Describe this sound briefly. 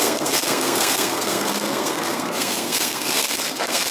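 Bubble wrap and a plastic bag crinkling and rustling as they are handled and pulled open by hand.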